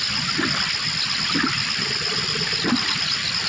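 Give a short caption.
Steady high chirring of insects.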